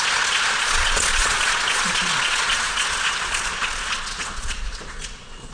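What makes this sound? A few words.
applause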